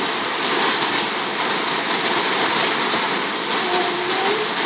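Heavy rain pouring down steadily, heard through an open window.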